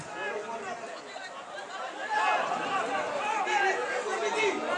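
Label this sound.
voices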